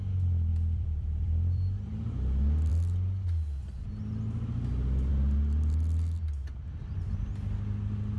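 Tuned air-cooled VW Beetle 1303S flat-four (2007cc, Weber 48 IDA carburettors) pulling away from a stop, heard inside the cabin. The revs climb, drop at a gear change about three and a half seconds in, climb again, drop at a second change about six and a half seconds in, then run steadily: the engine pulling cleanly without stalling.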